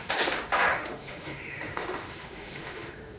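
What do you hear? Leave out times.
Hands crushing and crumbling reformed gym chalk blocks filled with black paste, giving dry, dusty crunches and crackles at irregular moments.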